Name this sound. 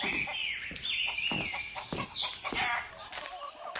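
chicken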